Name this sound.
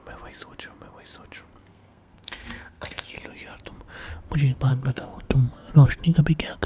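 whisper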